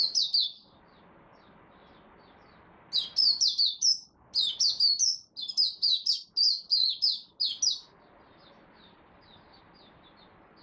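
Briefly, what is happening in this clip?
Caged white-eye (mata puteh) singing four bursts of rapid, high twittering notes.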